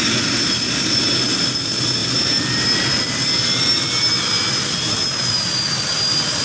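Modified pulling tractor running at full power as it drags the weight sled down the track: a loud, steady engine noise with a high whine held over it.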